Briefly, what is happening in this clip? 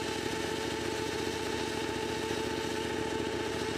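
Sportbike engines revving hard during burnouts over a layer of tyre noise.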